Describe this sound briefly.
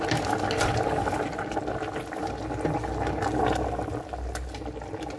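A pot of meat stock bubbling on the boil, a steady noise with a few faint clicks.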